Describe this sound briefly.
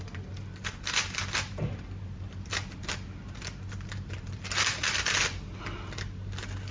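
GAN 13 MagLev 3x3 speed cube being turned fast during a timed solve: rapid clacking of the layers in quick runs of turns, separated by short pauses.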